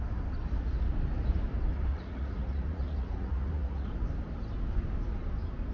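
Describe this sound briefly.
Street traffic: a steady low rumble of passing cars, buses and trucks.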